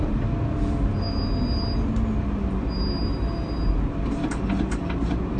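Double-decker tour bus's engine running as it drives along, its note dropping and then rising again. There are several sharp clicks or rattles near the end.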